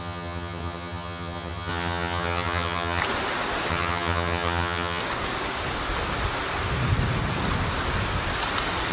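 Steady rushing and splashing of water along the stone canal wall beside the moving boat, with wind rumbling on the microphone. The rushing gets louder and brighter about one and a half seconds in.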